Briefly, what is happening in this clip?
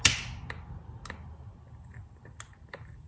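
A long utility lighter clicking and a wooden candle wick catching and starting to crackle: scattered soft, sharp clicks.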